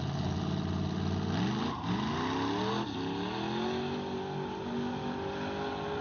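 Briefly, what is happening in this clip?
Drag-racing mini pickup trucks' engines idling at the starting line.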